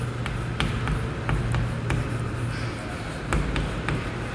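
Chalk writing on a chalkboard: a run of short taps and scratches as the letters are stroked out, over a steady low hum.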